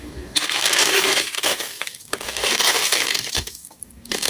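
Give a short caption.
Car tyre rolling over and crushing brittle objects.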